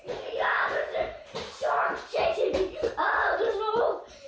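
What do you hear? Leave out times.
A young child's voice making wordless play shouts and noises, again and again, while running, with sharp slaps of footsteps on a laminate floor between them.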